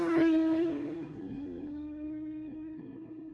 Jacksons Ln, Scarborough, UK - Gold Cup 2020 ...
Gold Cup 2020 ... sidecars and classic superbike pactices ... Memorial Out ... Olympus LS14 intgral mics ...